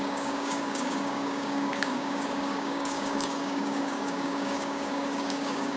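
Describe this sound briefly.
A steady hum with an even hiss, with a few faint clicks and squelches as a metal spoon packs minced-meat filling into a raw chicken-leg skin over a bowl.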